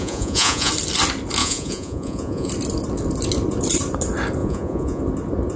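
SMC Impressions ceiling fan coasting down after being switched off: a steady low whir, with a few light clicks in the first two seconds.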